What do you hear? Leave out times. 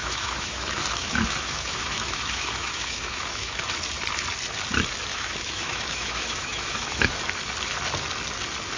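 Water from a garden hose splashing steadily into a muddy pig pen, a constant hiss, with a few short sounds from the pigs now and then.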